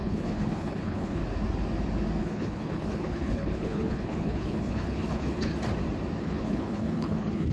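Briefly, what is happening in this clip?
R188 subway train running on the 7 line: a steady rumble of wheels on the rails, with a couple of sharp clicks late on.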